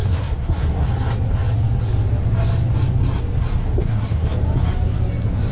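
Marker pen writing on a whiteboard: a run of short strokes as a word is written out, then one longer stroke near the end as it is underlined.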